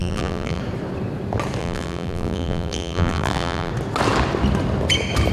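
Court shoes squeaking on a badminton court, with a few sharp racket hits on a shuttlecock; the loudest hit comes about four seconds in.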